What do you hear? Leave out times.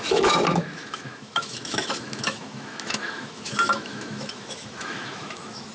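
Irregular clinks, clatters and knocks of metal and wood as the firebox of a small steam launch boiler is loaded and tended while it is lit with wood kindling.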